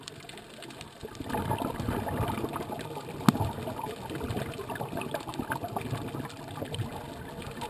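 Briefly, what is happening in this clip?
Scuba diver's exhaled breath bubbling out of a regulator underwater.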